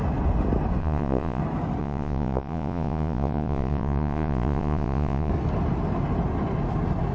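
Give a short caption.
A 2018 Ford Expedition driving at highway speed, about 120 km/h, heard from inside the cabin: steady road and wind noise with a low rumble.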